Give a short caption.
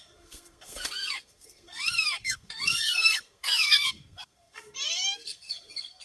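Alexandrine parakeet calling: about seven short, loud squawks that arch up and down in pitch.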